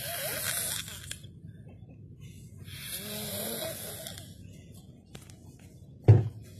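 A man snoring loudly through an open mouth: two long, breathy snores about three seconds apart. Near the end come two thumps, the first the loudest sound of all.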